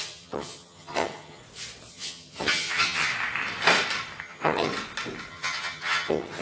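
Pool balls clacking and knocking against each other and the table in an irregular series of sharp clacks, as the balls are gathered and set into the rack.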